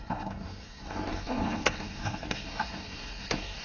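Sliced mushrooms sizzling as they hit a hot frying pan of coconut oil, with a few sharp taps of a utensil against the pan.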